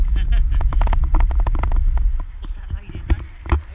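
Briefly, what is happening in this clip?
Wind buffeting the microphone of an action camera on a moving road bike.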